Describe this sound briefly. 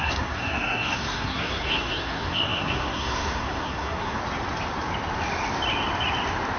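Outdoor ambience: a steady hum of distant city traffic.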